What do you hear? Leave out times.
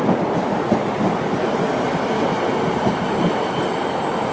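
Electric suburban trains passing through a station.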